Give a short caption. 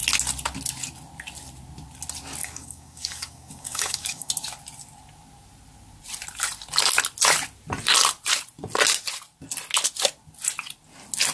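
Clear slime mixed with lipstick chunks being squeezed, stretched and pressed by hand, giving irregular sticky clicks, pops and crackles.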